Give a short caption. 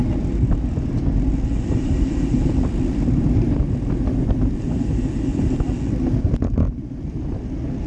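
Steady wind rush on a bike-mounted GoPro Hero Session's microphone, with road and tyre rumble from the moving road bike.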